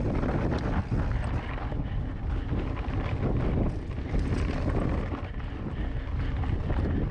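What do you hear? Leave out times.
Wind rushing over the microphone mixed with mountain bike tyres rolling over a rocky dirt trail, with the bike clattering over bumps.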